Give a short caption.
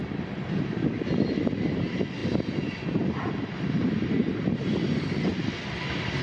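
Strong wind buffeting the microphone, with a steady engine drone underneath.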